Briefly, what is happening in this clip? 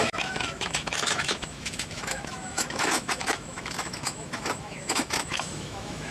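Sharp metallic clicks and clinks as a mountain bike's rear wheel, with its cassette and disc rotor, is fitted into the frame's rear dropouts and the axle is pushed through. The knocks come irregularly.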